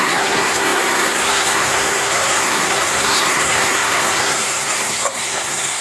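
Automatic aerosol-cap assembly machine running with a steady hiss, easing a little about four and a half seconds in.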